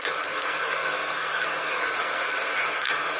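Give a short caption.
Small plastic camera housing being worked apart by hand: a scatter of sharp plastic clicks and snaps as the casing is prised and eased off.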